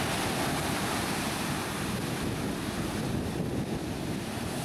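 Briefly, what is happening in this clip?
Ocean surf breaking and washing up a sandy beach.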